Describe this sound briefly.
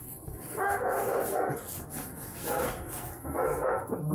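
A dog barking several times, in short separate bursts.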